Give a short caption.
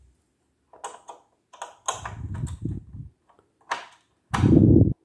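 A small screwdriver working the screw of the plastic battery-compartment cover on a FAYEE FY004 RC truck: scattered light clicks and scrapes of metal on plastic.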